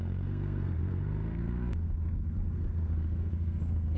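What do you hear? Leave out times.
Cruiser-style motorcycle engine running loud and low, close to the rider's camera.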